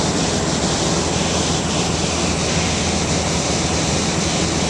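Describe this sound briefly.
Engine and airflow noise inside the cabin of a light high-wing aircraft in flight: a loud, steady drone with a low hum, unchanging throughout.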